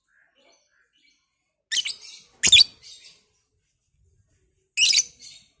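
Caged lovebird giving short, shrill calls: two sharp calls close together about two seconds in, and a single call about five seconds in.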